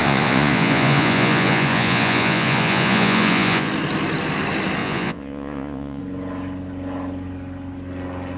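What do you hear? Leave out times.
Propeller aircraft engine running steadily at high power during takeoff and climb.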